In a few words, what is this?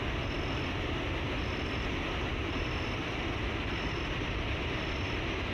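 waterfall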